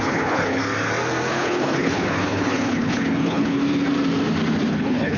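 Dirt late model race cars' V8 engines running hard around the track, several at once, their pitch rising and falling as the cars go by.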